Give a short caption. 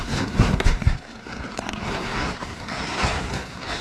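Irregular rustling and crackling with scattered small knocks.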